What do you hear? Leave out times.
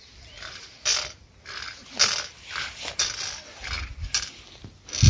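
Footsteps swishing through tall grass and weeds.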